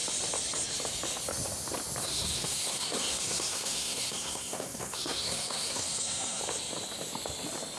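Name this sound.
applause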